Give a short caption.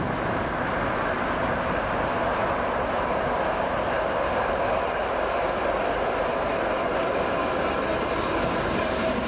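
ChME3 diesel shunting locomotive running light past at close range, its diesel engine running steadily over the rumble and clatter of its wheels on the rails.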